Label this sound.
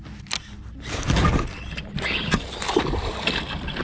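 fish splashing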